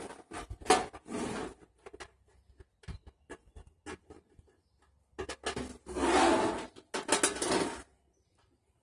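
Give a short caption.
Handling noise as a plastic handle is fitted to a portable gas grill's metal lid: bursts of rubbing and scraping, with small clicks and ticks of the hardware between them.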